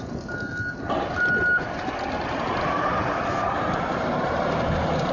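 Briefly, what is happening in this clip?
Large wheel loader working in a rock quarry.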